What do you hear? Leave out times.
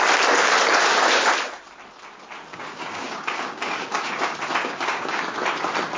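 Audience applauding.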